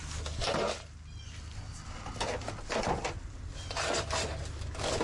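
Scrap metal being handled: a few separate clanks and knocks, the loudest about half a second in.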